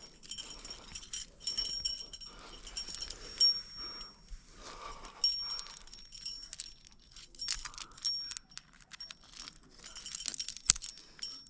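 Climbing rack gear, carabiners and cams on a harness, jangling and clinking with faint metallic ringing as the climber moves up the crack. One sharp metal click stands out near the end, as a carabiner is handled at a piece of protection in the crack.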